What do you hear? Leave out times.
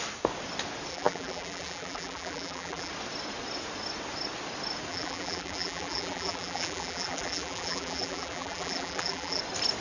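A small waterfall splashing down a rock face.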